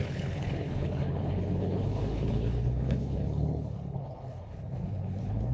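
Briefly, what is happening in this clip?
Lifted pickup's Cummins turbo-diesel engine pulling away and accelerating across a snowy lot.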